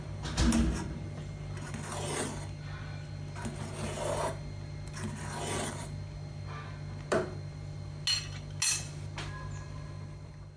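Metal spoon scraping and stirring in an aluminium pot of boiling rice porridge, with sharp clinks of the spoon against the pot about half a second in and three times near the end, over a steady low hum. The sound cuts off suddenly at the very end.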